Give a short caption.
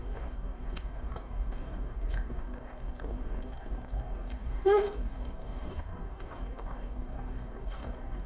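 A person chewing a bite of deep-fried rough puff pastry apple pie.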